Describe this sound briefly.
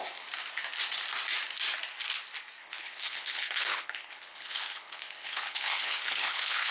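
Gift-wrapping paper crinkling and rustling in a man's hands as a present is unwrapped carefully rather than torn open. Irregular crackles.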